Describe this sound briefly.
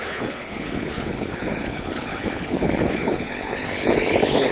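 Motor traffic going past on the road.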